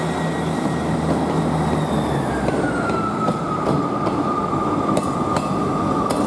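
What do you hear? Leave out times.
Class 158 diesel multiple unit pulling out of the station under power, its underfloor diesel engines running with a steady whine above them.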